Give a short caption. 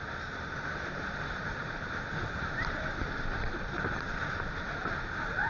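Steady rushing rumble of a fairground ride in motion, heard from on board with wind on the microphone.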